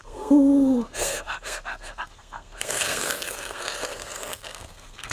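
A person eating roasted eel by hand: chewing and mouth noises with loud breathing, and a short hum falling in pitch about half a second in.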